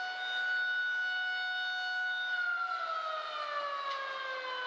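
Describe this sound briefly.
Shipyard's motor-driven siren sounding for a ship launch.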